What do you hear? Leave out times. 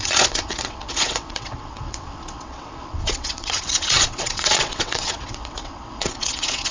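Trading-card pack wrappers being torn open and crinkled one after another.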